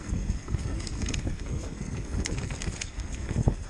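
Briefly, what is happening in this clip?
Downhill mountain bike clattering over rough trail: a constant rumble with many small knocks and rattles.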